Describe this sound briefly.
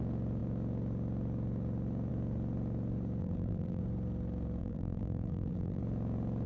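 Triumph Scrambler 1200 XC's 1200 cc parallel-twin engine running steadily under the rider while cruising.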